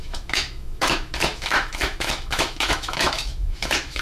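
A deck of tarot cards being shuffled by hand: a quick, irregular run of short crisp card slaps, several a second.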